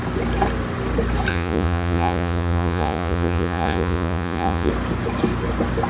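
Aquarium water trickling and splashing steadily from a filter's outflow, over a low steady hum, with faint small irregular ticks.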